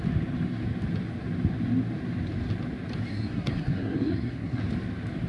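Steady low background rumble with a few faint, short clicks, in keeping with keys being pressed on a computer keyboard as a word is typed.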